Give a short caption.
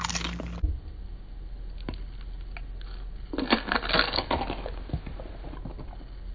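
Crunching of a chip being bitten and chewed right at the mouth, in short crackling bursts.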